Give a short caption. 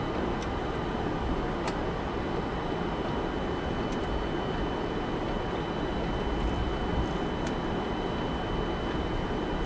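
Steady flight-deck noise of a Boeing 747-400 freighter taxiing: the low, even rumble and hiss of the engines at taxi power and the cockpit ventilation. Over it runs a thin, steady high tone, and a few light clicks come through now and then.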